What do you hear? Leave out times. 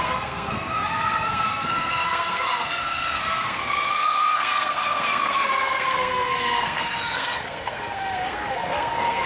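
Several brushless electric RC speedboats running at speed, their motors whining at several pitches at once that rise and fall as they throttle and turn.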